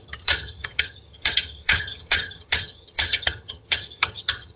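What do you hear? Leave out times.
Metal spoon clinking against a ceramic cup while stirring.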